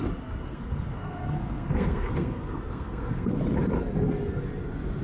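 Town street noise: a steady rumble of passing road traffic, with a few short knocks and clatters around the middle.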